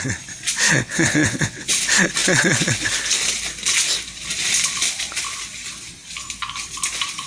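Sheep bleating: a quick run of short calls, each falling in pitch, in the first three seconds, then fainter clicking and rustling as the flock grazes.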